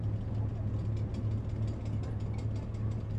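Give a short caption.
Boat engine idling with a steady low hum.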